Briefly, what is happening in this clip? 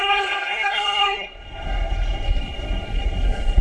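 A Siemens Taurus electric locomotive sounds its chord horn in long blasts.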